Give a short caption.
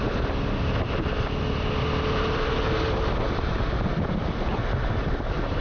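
Commuter motorcycle engine running at road speed, with the rush of wind over the camera microphone. The engine note drifts up and down a little as the bike speeds up and eases off.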